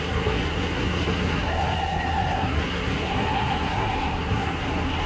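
An engine idling steadily: a constant low hum under a loud, even rush of noise. A thin, steady high tone sounds twice over it, once briefly and then for longer near the end.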